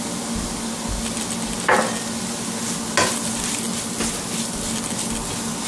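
Sliced onions and chilli powder frying in oil in a stainless steel pan, sizzling steadily as a wooden spatula stirs and scrapes through them. The spatula knocks sharply against the pan twice, about two and three seconds in, with a few lighter taps.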